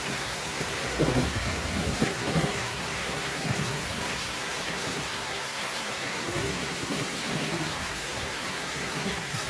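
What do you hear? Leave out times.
Heavy rain falling steadily.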